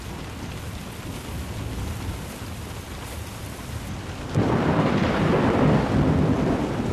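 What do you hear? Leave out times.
Thunderstorm: steady rain.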